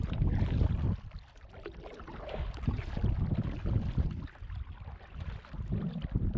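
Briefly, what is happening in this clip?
Kayak paddle splashing into the water and water lapping at a sit-on-top fishing kayak's hull, with wind buffeting the microphone in gusts that swell and fade a few times.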